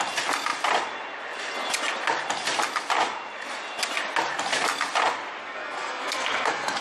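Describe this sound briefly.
Automatic mask earloop welding machine running.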